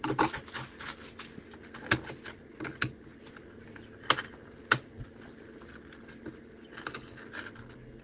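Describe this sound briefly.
Hand carving blade cutting into cottonwood bark: short, irregular clicking and scraping cuts as chips are taken off. A faint steady hum runs underneath.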